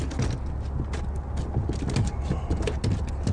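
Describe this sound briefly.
Irregular clicks and knocks of fishing gear and a landed fish being handled in a plastic fishing kayak, over a steady low hum.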